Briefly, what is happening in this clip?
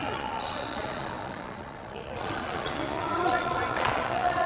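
Badminton rackets striking a shuttlecock in doubles rallies.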